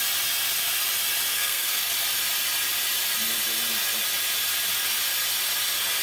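Steady hiss from a brazing machine heating a copper fitting, with a low steady hum underneath.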